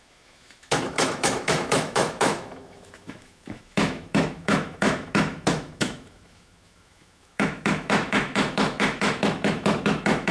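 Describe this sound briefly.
Pleated paper air filter from a Briggs & Stratton lawn-tractor engine being rapped against a hard surface to knock the dirt out.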